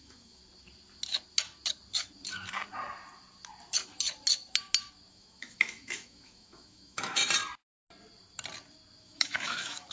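A metal spoon clinking and scraping against an earthenware mortar as chili paste is scooped out: a run of sharp taps, then longer scrapes. Crickets chirp steadily in the background.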